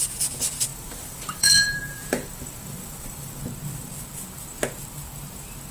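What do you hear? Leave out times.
Watercolour brush working paint in a metal palette tin, faint.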